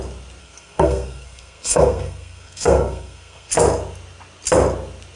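Single-headed rawhide hand drum struck with a beater in a slow, steady beat, about one stroke a second: six strokes in all, each a deep boom that dies away before the next.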